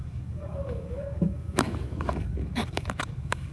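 Footsteps and sharp knocks inside a passenger van's cabin, one about a third of half a second in and a quick cluster in the second half, over a steady low rumble.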